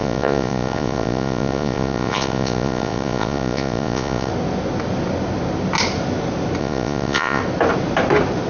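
Scattered light clicks and small plastic knocks from a gas detector's battery pack being handled and its quarter-turn screws worked with a small screwdriver, over a faint steady hiss. The loudest clicks come near the end, as the pack is brought back to the instrument body.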